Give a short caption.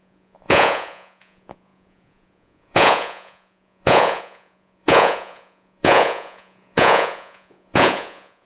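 Umarex Glock 17 Dual Ammo CO2 air pistol firing .177 pellets: nine sharp cracks, each trailing off briefly.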